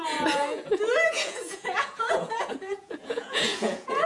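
Excited, emotional laughter and wordless exclamations from a man and a woman, the voices rising and falling in pitch.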